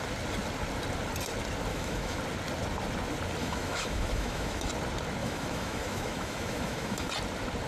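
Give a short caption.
Steady rush of running water, with scattered sharp clicks and ticks over it.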